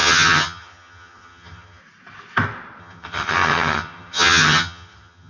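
Fireworks going off: three short bursts of hiss, one right at the start and two close together past the middle, with a single sharp crack in between.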